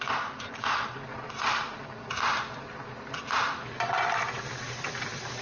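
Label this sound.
knife chopping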